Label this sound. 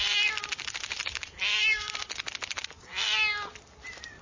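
cat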